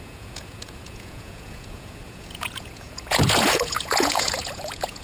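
Water splashing right beside a kayak as a hooked fish thrashes at the surface and is hauled out. The splashes come in a cluster starting about three seconds in and last about a second and a half.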